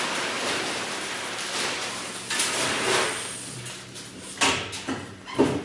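Wood pellets pouring from a bag into a pellet grill's hopper: a continuous rattling rush that fades out about two and a half seconds in. A few short knocks and bag handling follow.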